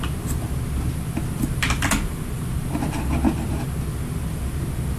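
A few faint, scattered clicks of a computer keyboard and mouse, typed and clicked at irregular intervals while a website is brought up.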